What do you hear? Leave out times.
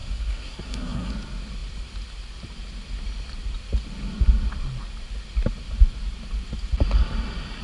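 A scuba diver breathing underwater, heard through the camera housing.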